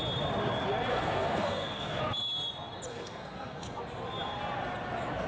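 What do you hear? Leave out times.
Busy indoor volleyball hall: a constant babble of players' and spectators' voices from many courts, with volleyballs being hit and bouncing on the court floor. Several short, steady, high whistle blasts, typical of referees' whistles, sound at intervals.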